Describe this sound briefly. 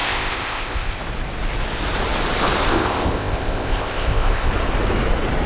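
Small waves washing up onto a shelly beach, each wash swelling and fading away, with wind rumbling on the microphone.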